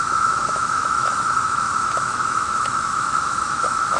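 Chorus of 17-year periodical cicadas: a steady, unbroken drone, with a few faint ticks.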